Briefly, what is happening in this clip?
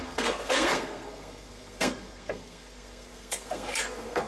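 Sage Smart Oven Pro's metal wire rack being slid back into the countertop oven: a string of irregular metallic clicks, knocks and scrapes.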